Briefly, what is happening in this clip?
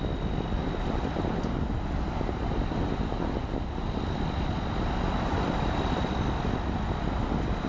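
Steady low rumble of heavy diesel machinery.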